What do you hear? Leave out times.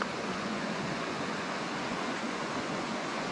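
Shallow river running over stones.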